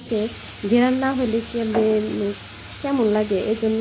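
Chopped onions frying in hot oil in a wok, a steady sizzle, with a woman's voice talking over it from about a second in and again near the end.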